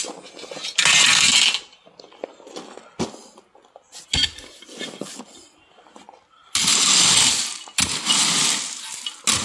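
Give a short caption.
Hand tools digging into rocky ballast and dirt.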